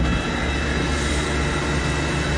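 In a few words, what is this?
CNC machine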